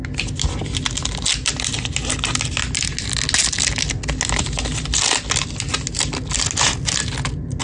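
Baseball trading cards and a pack's wrapper being handled: a quick run of crinkles, rips and card flicks, with a longer tearing rasp about halfway through.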